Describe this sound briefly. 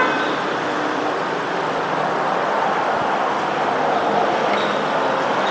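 Steady noise of passing road traffic.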